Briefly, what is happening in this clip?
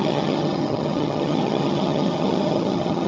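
Old Monarch engine lathe running steadily while a radius tool cuts into a 1045 steel shaft, a steady hum with a hiss from the cut.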